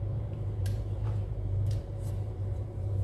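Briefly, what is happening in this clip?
A kitchen knife tapping and scraping lightly a few times on a plastic cutting board while grapefruit is cut into pieces, over a steady low hum.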